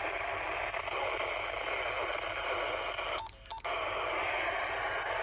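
Static hiss from a Motorola two-way radio's speaker, broken about three and a half seconds in by two short key beeps and a brief dropout before the hiss comes back.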